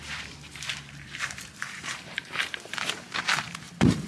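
Footsteps on dirt and rocky ground: a run of light, irregular steps.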